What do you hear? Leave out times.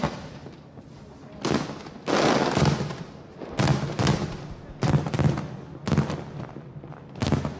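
Aerial firework shells bursting.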